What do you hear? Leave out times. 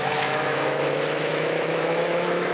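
Several road cars accelerating one after another through a track corner, their engines rising steadily in pitch.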